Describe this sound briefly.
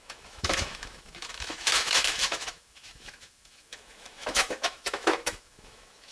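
Packaging being handled: a polystyrene foam box sliding out of its cardboard carton and its lid being pulled off, in several short bursts of scraping, rubbing and clicks with quiet gaps between.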